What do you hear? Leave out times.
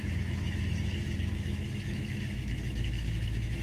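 Chevy 454 big-block V8 running through Full Boar FB2540 chambered mufflers, a Flowmaster 40 copy.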